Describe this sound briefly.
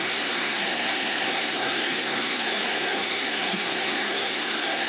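Vacuum-forming machine's vacuum motor running steadily, a loud even rushing whine, drawing the heated plastic sheet down over the molds.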